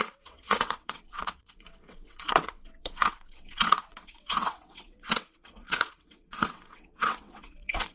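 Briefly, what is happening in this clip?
Close-miked mouth sounds of eating spicy seafood stew: wet chewing and crunching bites of octopus, shellfish and noodles.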